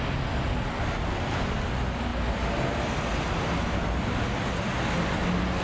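Steady outdoor street noise: road traffic running along with a low rumble of wind on the microphone.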